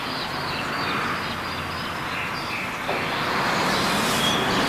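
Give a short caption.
Outdoor town ambience.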